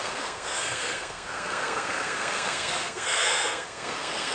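Soft breaths blown onto a glowing char cloth ember to nurse it, three gentle airy puffs, the middle one the longest.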